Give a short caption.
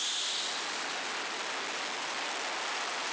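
MiG-29KUB's twin Klimov RD-33MK turbofans whining steadily with a high tone.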